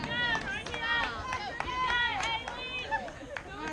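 Several high-pitched voices calling out and chanting over one another, the sound of softball players cheering, with a sharp knock right at the start.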